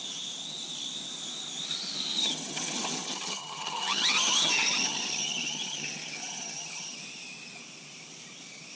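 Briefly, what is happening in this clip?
Electric motor and drivetrain of an Axial Exo Terra RC buggy whining, its high pitch rising and falling again and again as the car speeds up and slows down.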